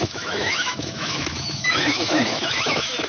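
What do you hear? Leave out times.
RC rock bouncer's motor whining, its pitch sliding up and down over and over as the throttle is worked, with knocks and scrapes of the tyres and chassis on rock.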